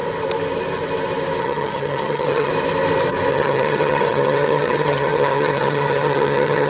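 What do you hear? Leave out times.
A steady mechanical drone with several held tones and no change in pitch.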